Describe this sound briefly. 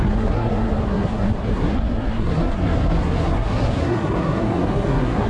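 Excavator and dump-truck engine running while sand is loaded, with wind buffeting the microphone and surf behind; the sound changes abruptly several times.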